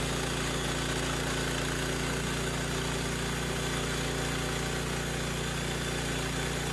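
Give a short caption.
Harbor Freight portable band sawmill's small gas engine running steadily while its band blade cuts lengthwise through a log.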